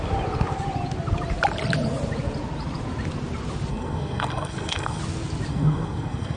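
A thud right at the start as a large fish lands in a plastic bucket, then a steady low outdoor rumble with a few sharp clicks.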